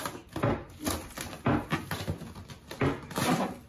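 Blue rubber party balloon squeezed and pushed between hands, squeaking and thudding in several sharp sounds about a second apart. It does not pop.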